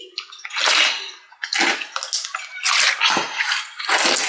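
Slime being stirred and squished in a bowl: wet squelching in irregular bursts, about one a second.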